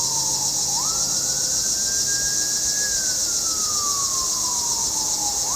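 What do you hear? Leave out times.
A distant siren wailing.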